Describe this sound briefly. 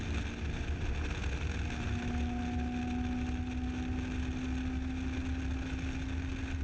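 Lotus Elise's four-cylinder engine running hard at track speed.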